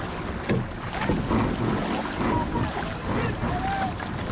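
Water rushing and splashing along the hull of a racing outrigger canoe under way, with sharp splashes as the paddle blades strike the water.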